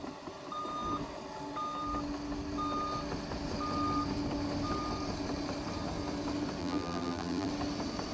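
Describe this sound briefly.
Liebherr 746 crawler dozer's diesel engine running steadily under load.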